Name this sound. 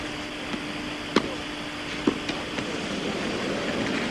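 tennis ball hits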